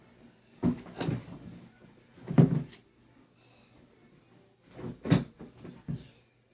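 About six short knocks and thumps of household things being moved and set down, in three clusters: two about a second in, the loudest at about two and a half seconds, and three more between five and six seconds.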